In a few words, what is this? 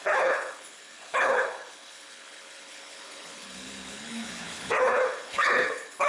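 dog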